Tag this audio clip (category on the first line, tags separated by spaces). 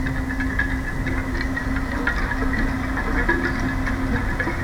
Soundscapes > Nature
artistic-intervention data-to-sound Dendrophone field-recording natural-soundscape nature phenological-recording raspberry-pi sound-installation soundscape weather-data